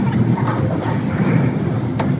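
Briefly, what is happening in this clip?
Bowling alley din: a steady low rumble of balls rolling down the lanes.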